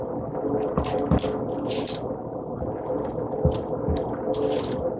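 Spatula mashing and scraping butter and powdered sugar against the sides of a glass mixing bowl, making irregular soft clicks and brief scrapes. A faint steady hum runs underneath.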